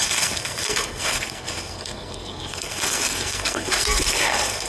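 Dry fallen leaves rustling and crunching as a wooden branch and a folding saw are handled and moved on the forest floor, with a few sharp clicks and knocks, the sharpest about four seconds in.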